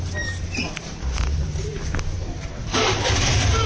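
Outdoor background noise: a steady low rumble with scattered faint clicks, growing louder about three seconds in.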